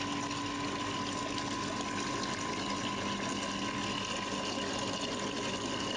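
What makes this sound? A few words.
draining water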